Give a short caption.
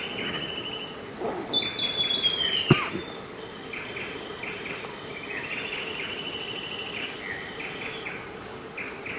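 Steady high-pitched drone of forest insects.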